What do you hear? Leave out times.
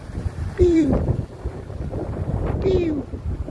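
Pedestrian crossing signal chirping.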